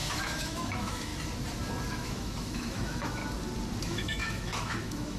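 Food sizzling on a flat steel teppanyaki griddle, with a metal spatula scraping and clicking against the hot plate several times.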